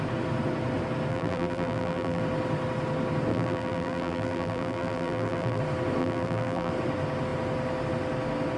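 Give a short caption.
Steady hum of belt-driven shop machinery running, with a constant whine over a low rumble.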